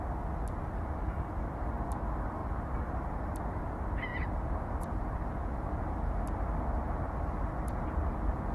Drammendorfer Polder, Kubitzer Bodden - Electric sheep fence at dike
Electric sheep fence at dike sparks and catches wind